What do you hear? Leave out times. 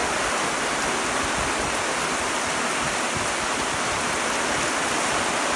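Heavy rain pouring down in a steady, loud downpour.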